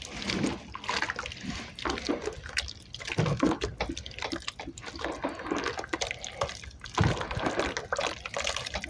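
Bare hands squelching and sloshing through a soupy mix of warm water, sugar, butter, lard and yeast in a large tub, making irregular wet splashes and drips as the sugar and fat are worked in to dissolve.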